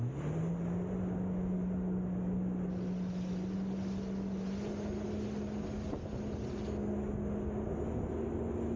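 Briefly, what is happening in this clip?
Jet ski engine running at speed with a steady drone, over the rush of water and wind on the microphone.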